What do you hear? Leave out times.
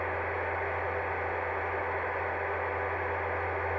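CB radio putting out a steady hiss of static with a constant low hum under it, no voice on it, while a strong signal holds the signal meter high.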